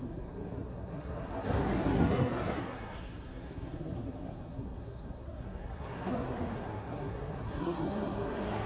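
Sea waves breaking and washing on the shore: the loudest surge comes about one and a half seconds in, and two smaller ones follow near the end. Wind rumbles on the microphone.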